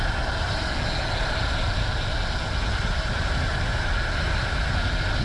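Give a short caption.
Steady rush of wind on the microphone and tyre noise from a road bicycle riding along a city street.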